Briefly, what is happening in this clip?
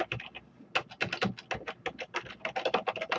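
Computer keyboard typing: quick runs of key clicks, broken by a couple of short pauses.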